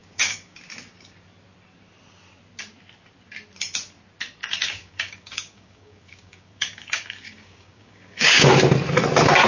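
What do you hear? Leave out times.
Light scattered clicks.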